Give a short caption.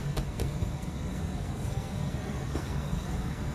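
Steady low mechanical hum and rumble of bakery machinery.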